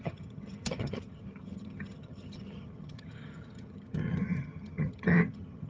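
A few clicks, then a person's low voice in three short grunts or mumbles starting about four seconds in.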